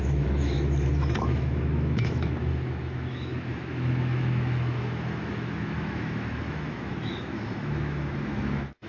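A low, steady motor-like rumble, with two sharp knocks about one and a half and two and a half seconds in; the sound drops out completely for an instant near the end.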